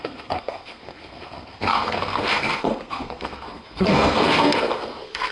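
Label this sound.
dog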